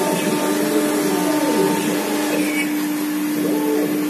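Single 5.5 kW spindle of a 1325 CNC router running with a steady hum while it engraves a board, with fainter tones sliding up and down as the head moves.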